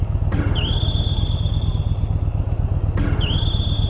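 Cruiser motorcycle engine running steadily at low revs with an even low pulsing. A high, clear tone sounds twice over it, each dipping briefly in pitch as it starts and then holding for a second or two.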